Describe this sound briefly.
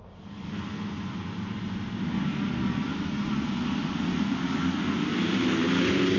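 Motocross dirt bikes racing on a dirt track, engines revving up and down through the gears as they pass.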